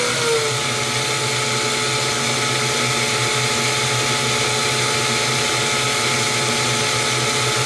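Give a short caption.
Cordless drill running steadily, spinning a wooden stick with a bobbin on it to wind thread unravelled from organza ribbon.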